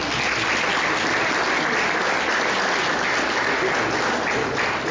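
Audience applauding, a dense clatter of many hand claps that starts at once and eases off near the end.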